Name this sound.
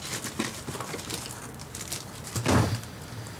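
plastic wrap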